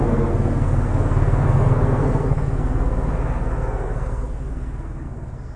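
Aircraft engine noise, a heavy low rumble that holds steady, then fades away over the last few seconds.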